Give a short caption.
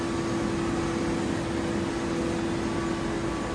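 Automatic horizontal hydraulic baler running, with a steady mechanical hum and several held tones.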